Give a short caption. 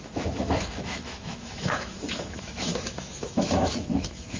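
A knife blade shaving a small block of wood by hand, a run of uneven scraping strokes.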